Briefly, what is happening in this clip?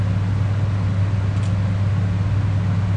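A steady low hum, a constant background drone with a couple of faint ticks.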